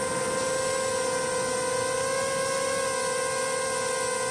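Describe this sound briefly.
Multirotor drone's electric motors and propellers whining, heard from the drone's own camera; the pitch drops and rises several times with the throttle.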